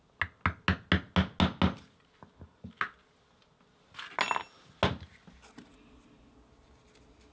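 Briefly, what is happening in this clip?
Mallet striking a pronged stitching chisel to punch stitch holes through vegetable-tanned leather.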